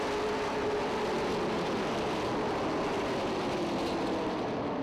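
A pack of pavement late model stock cars at speed on a green-flag restart. Their V8 engines blend into one steady drone with a tone that slowly falls in pitch.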